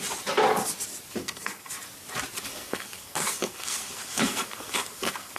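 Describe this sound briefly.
A kitten scrambling and pawing inside a cardboard box: irregular scratches and taps on the cardboard, with a few louder knocks.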